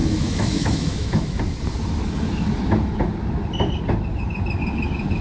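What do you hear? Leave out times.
DART electric commuter train running in along the platform: its wheels click over the rail joints.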